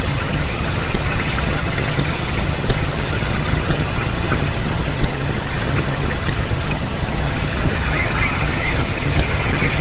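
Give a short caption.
Water slapping against the hull of a small drifting fishing boat.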